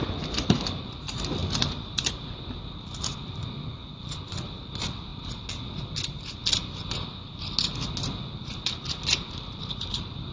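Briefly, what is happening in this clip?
Small metallic clicks of 50p coins tapping against each other as they are handled.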